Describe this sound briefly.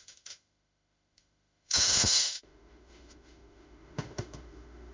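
Whole coffee beans rattling against a stainless steel canister as they are scooped by hand.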